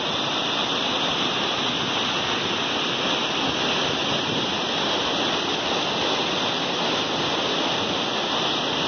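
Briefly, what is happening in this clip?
A waterfall rushing steadily as water pours over a smooth rock slab into a pool.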